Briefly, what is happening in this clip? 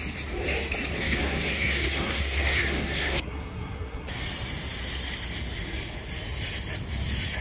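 Steady rushing outdoor noise, a hiss over a low rumble, of the kind wind and surf make at a seafront. Its character changes abruptly at a few cuts.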